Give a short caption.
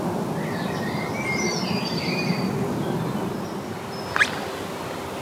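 Songbirds chirping and calling over steady low background noise.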